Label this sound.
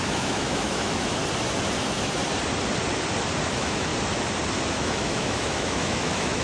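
waterfall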